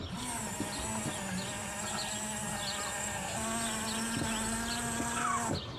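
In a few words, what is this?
electric motor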